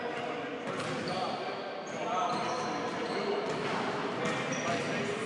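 Basketballs bouncing on a gymnasium's wooden floor under voices that echo around the large hall, with a few short high squeaks.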